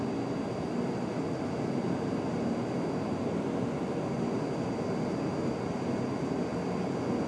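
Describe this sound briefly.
Loud, steady mechanical rumble and rush, like a large fan or blower running.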